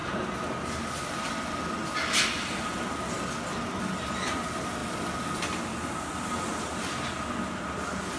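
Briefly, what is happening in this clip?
Fertilizer blending and bagging line running: a steady machinery rumble with a constant high whine, broken by a few sharp clanks.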